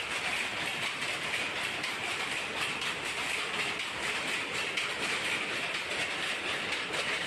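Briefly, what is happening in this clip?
Jacquard power looms running: a loud, steady, fast mechanical clatter.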